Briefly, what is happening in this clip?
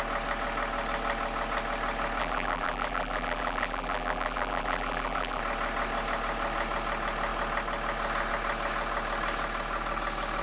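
Opel Omega B 2.5 DTI's Y25DT inline-six common-rail turbodiesel (BMW M57-based) idling cold, heard at the tailpipe.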